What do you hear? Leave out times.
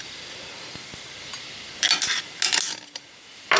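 Light clicks and clinks of a small metal hand tool on aluminum engine parts.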